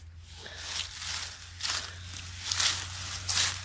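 Rustling of low forest-floor plants and dry leaves, in about five short irregular swishes, as a hand and the camera push through the vegetation.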